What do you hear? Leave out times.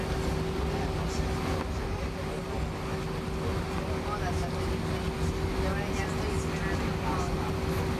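Cabin noise of a jet airliner taxiing: a steady engine hum with one constant tone over a low rumble.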